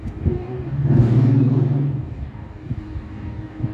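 A motor vehicle passing: a steady engine hum and a rushing noise swell about a second in and fade after about two seconds.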